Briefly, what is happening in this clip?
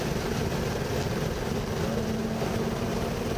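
Car engine running at speed under a steady drone, with tyre and wind noise, heard from inside the cabin.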